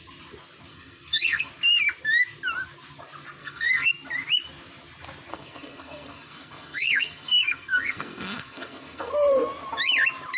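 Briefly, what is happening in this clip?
Male cockatiel singing.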